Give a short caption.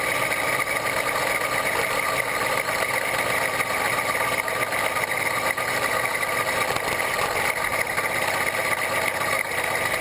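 A 66/80cc Chinese two-stroke bicycle engine running steadily as the motorized bicycle cruises along at an even speed.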